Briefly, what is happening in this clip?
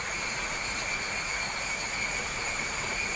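A steady high-pitched insect chorus buzzing without a break.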